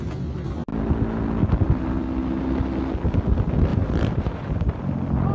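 Motorcycle engine running steadily at road speed, with wind buffeting on the microphone.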